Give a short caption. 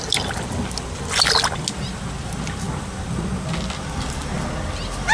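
A lorikeet bathing in a shallow birdbath.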